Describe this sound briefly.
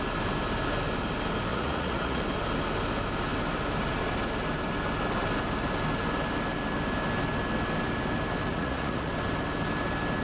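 Helicopter in steady flight: loud, unbroken engine and rotor noise with a constant high whine over it.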